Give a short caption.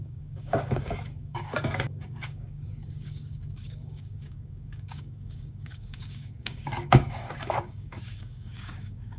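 Unboxing handling sounds: a cardboard box, a folding leather-look Burberry glasses case and a thin plastic sleeve being lifted, pulled and opened. They make scattered rustles and soft knocks.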